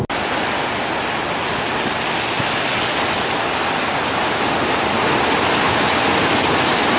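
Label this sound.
road noise, surf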